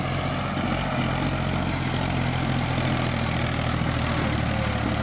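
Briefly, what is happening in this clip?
New Holland 3230 tractor's three-cylinder diesel engine running as it tows a loaded trolley along a dirt track and up a slope.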